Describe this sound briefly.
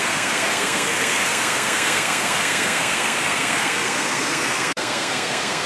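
Waterfall whitewater of the Iguazú Falls rushing over rocks in a loud, steady, even roar of water.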